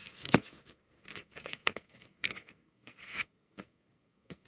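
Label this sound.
clicks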